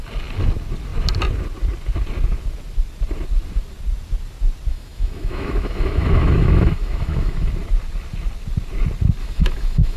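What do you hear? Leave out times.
Handling noise in a molded plastic fishing kayak.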